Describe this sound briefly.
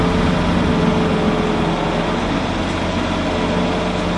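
Skid-steer loader's engine running, its pitch rising and falling as the machine moves.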